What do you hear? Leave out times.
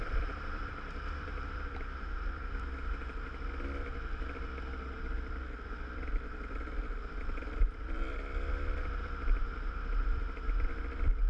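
Kawasaki KDX200's two-stroke single-cylinder engine running under way, revs rising and falling with the throttle.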